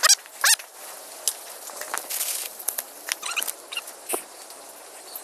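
A tree squirrel calling: two short, sharp, loud calls about half a second in, followed by scattered faint clicks and ticks.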